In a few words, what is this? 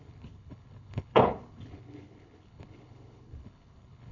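power drill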